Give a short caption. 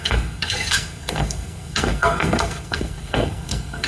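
A stirring utensil tapping and scraping against the side of a large metal pot as steamed sticky rice is stirred, making irregular light clicks.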